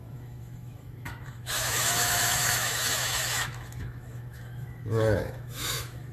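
Cordless electric screwdriver running for about two seconds, driving a screw into the 2.5-inch hard drive's mounting caddy. A short voice sound follows about five seconds in.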